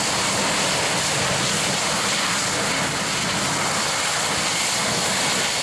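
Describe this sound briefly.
Saab 37 Viggen's Volvo RM8 turbofan running.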